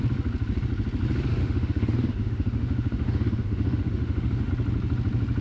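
ATV (quad bike) engine running steadily at an even pitch as it is ridden along a dirt trail.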